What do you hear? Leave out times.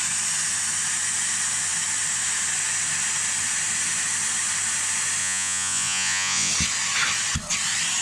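Canister vacuum cleaner running steadily, its hose nozzle sucking soap sludge out of a washing machine's drain pipe fitting.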